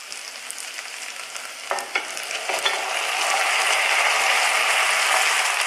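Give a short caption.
Chopped carrot, onion and garlic sizzling and crackling as they stir-fry in hot meat fat in a pot, stirred with a spatula.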